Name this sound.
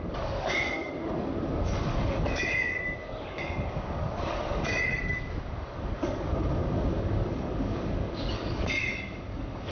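baseball bat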